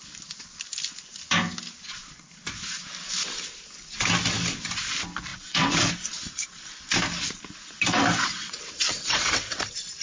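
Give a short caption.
Camp cooking gear being handled: irregular clinks, knocks and rustles of small metal items.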